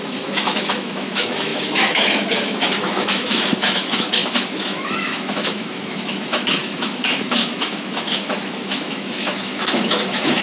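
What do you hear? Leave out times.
Rose-ringed parakeet clambering upside down over a wire cage, its grip on the mesh making scattered clicks and light rattles, with a few sharper clicks.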